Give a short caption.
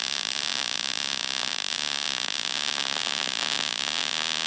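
Electric arc welding on the cracked steel of an excavator bucket: the arc gives a steady, loud hiss as a weld bead is run along the break.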